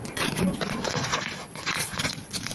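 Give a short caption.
Paper and a folded banknote being handled close up.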